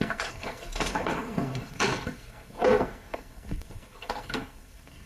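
Clunks and scrapes of a metal intake manifold being handled and lifted off the top of the engine: a run of separate knocks and scrapes, the loudest about two and a half seconds in.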